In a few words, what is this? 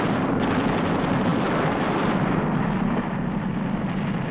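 aircraft engine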